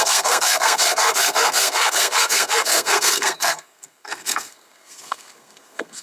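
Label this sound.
hand saw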